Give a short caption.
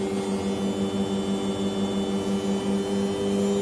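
Samsung Ecobubble WW80J5355MW front-loading washing machine on a spin-only cycle, its motor humming steadily.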